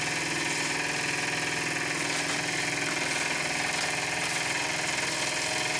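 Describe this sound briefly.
Microcosm M1 model marine steam engine, a single-cylinder double-acting engine of 9.5 mm bore by 15 mm stroke, running steadily on steam at around 8 pounds pressure with a continuous hissing clatter. It is making more noise than normal, which the owner puts down to the engine not being fastened down.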